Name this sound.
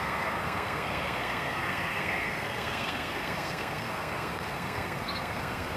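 jet engine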